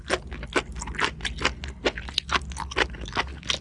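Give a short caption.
Close-miked chewing of raw scallop sashimi.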